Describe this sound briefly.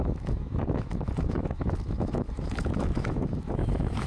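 Road bicycle rolling over cracked asphalt, heard from a camera mounted under the saddle: a dense, steady rattle of road vibration and tyre noise over a low rumble, with some wind on the microphone.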